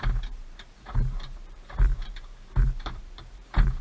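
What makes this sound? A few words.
hand tool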